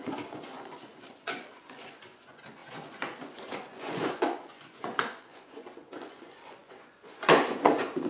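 Cardboard box being opened and handled: flaps and packing rustling and scraping, with irregular sharp knocks, the loudest about seven seconds in as the plastic electric fan assembly is slid out of the box.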